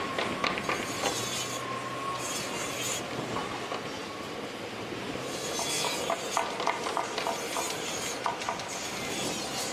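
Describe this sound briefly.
Construction-site machinery noise.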